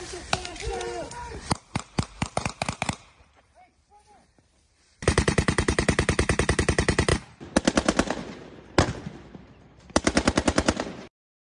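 Soldiers' rifles firing. Scattered shots mixed with shouts come first, then long rapid bursts of automatic fire at more than ten shots a second, a single loud shot, and a last burst near the end.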